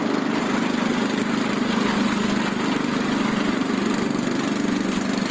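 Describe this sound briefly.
Riding lawn mower engine running steadily at an even speed.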